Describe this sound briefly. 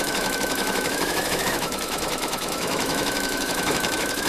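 Embroidery machine stitching free-standing lace.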